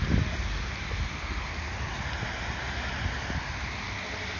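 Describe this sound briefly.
Park fountain jet spraying and splashing into its pond: a steady hiss of falling water.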